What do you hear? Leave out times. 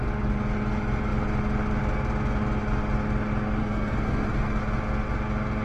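Mosquito ultralight helicopter in flight, heard from its open cockpit.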